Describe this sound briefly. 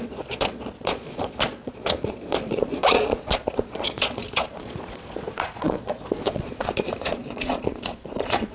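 Close-miked chewing and biting of a toasted Korean street-toast sandwich: a steady run of small crunching and wet mouth clicks.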